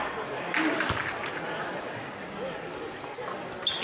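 A basketball knocking against the hoop and floor of a hardwood gym court about a second in, followed by a run of sneaker squeaks on the hardwood over a steady murmur of crowd voices in the echoing gym.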